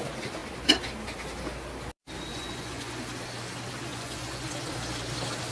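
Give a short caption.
A spatula stirring a pork menudo stew in a frying pan.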